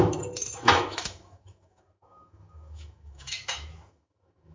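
Metal hand tools clattering: a loud clank with ringing just after the start, a second clatter about a second later, and a softer knock around three and a half seconds in.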